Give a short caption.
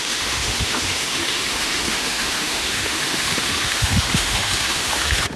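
Steady rush of running water.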